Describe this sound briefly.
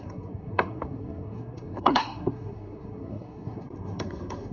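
Tableware being handled on a wooden table: a ceramic plate, a glass jar and a teacup with a metal tea-infuser ball clink and knock in a string of separate sharp strikes.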